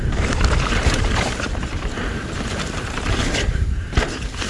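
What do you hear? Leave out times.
Wind buffeting the microphone on a mountain bike riding fast down a dirt forest trail, a steady low rumble, with tyre noise and frequent knocks and rattles from the bike over bumps.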